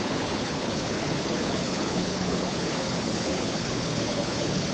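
Steady rushing noise of an outdoor city street, with no distinct events.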